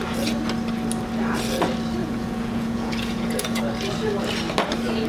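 Noodles being eaten at a restaurant table: scattered clicks of a spoon and chopsticks against ceramic bowls, over background chatter and a steady low hum.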